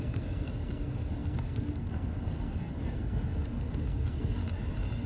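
Steady low rumble of a train running on the rails, heard close by.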